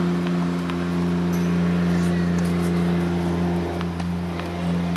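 An engine running steadily at one unchanging pitch. A few faint tennis-ball bounces on the hard court sound over it.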